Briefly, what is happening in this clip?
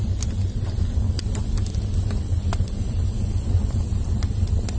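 Wood fire of split kindling burning, crackling with many sharp, irregular pops over a steady low rumble.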